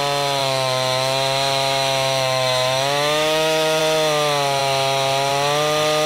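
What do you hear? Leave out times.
A 5200 two-stroke chainsaw running at high throttle while cutting through a log, its engine pitch dipping and recovering again and again as the chain bogs in the wood and frees up.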